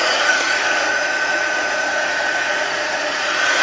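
Craft heat tool blowing steadily, an even hiss with a thin high whine, warming heat-embossed cardstock.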